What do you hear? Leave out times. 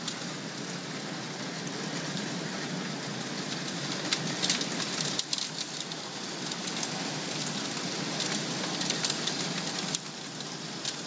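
Hailstorm: a steady hiss of hail and rain falling, with frequent sharp clicks of hailstones striking hard surfaces.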